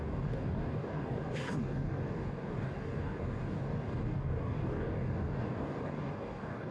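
Steady road and engine noise of a car driving along a paved road, heard from inside the cabin. Two brief high-pitched noises stand out, one right at the start and one about one and a half seconds in.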